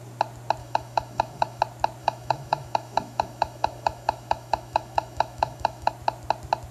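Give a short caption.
Garmin nüvicam LMT-D's touchscreen key beeps.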